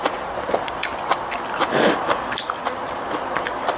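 Small crisp snaps and clicks, one or two a second, of fresh leafy green shoots being torn and snapped apart by hand, mixed with close-up chewing. There is a louder crunch about two seconds in.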